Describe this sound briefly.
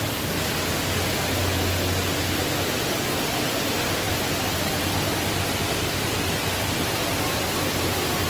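The Dubai Mall Waterfall: water sheeting down a tall indoor cascade in a steady, even rush.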